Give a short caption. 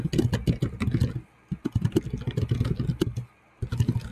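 Typing on a computer keyboard close to the microphone.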